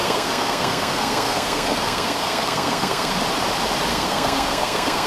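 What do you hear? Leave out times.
Mountain stream cascading down a waterfall and rushing over large boulders: a loud, steady rush of water that never changes.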